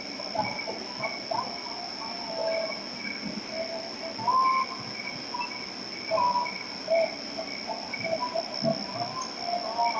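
Night insect chorus: crickets trilling steadily, a high continuous trill with a slower pulsing trill beneath it, over scattered short lower-pitched calls. The calls are loudest about halfway through.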